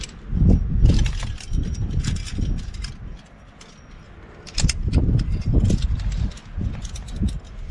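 Metal climbing hardware on a harness, carabiners and gear, clinking and jangling in irregular clusters as the climber moves. Low rumbling noise on the microphone comes and goes underneath, with a quieter lull about halfway through.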